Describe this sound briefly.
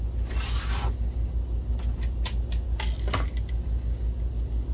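Screwdriver work on a DLP projector's plastic bottom case.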